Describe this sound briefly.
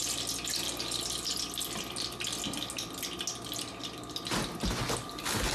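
Oil from a ladle poured into a hot nonstick frying pan.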